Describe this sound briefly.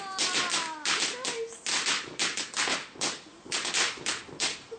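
Ground firework fountain firing.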